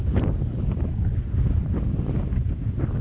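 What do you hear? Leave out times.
Wind buffeting the microphone: a steady low rumble with gusty rises and falls.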